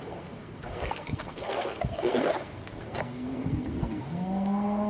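Small splashes and gurgles of water as a carp is handled at the water's edge, then a cow mooing: one long, low, steady call starting about four seconds in.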